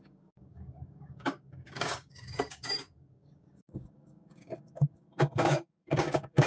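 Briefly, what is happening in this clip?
Dishes, spoons and glass cups clinking and clattering as they are handled in a stainless steel sink.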